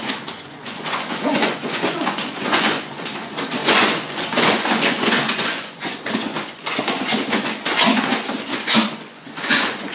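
Puppies moving about inside a dog food bag: the bag crinkles and rustles in irregular bursts, stopping near the end.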